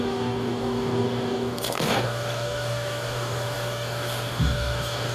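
A camera falls as its makeshift holder gives way and hits something with one sharp knock about one and a half seconds in, then a softer thump near the end. A steady electrical hum runs underneath.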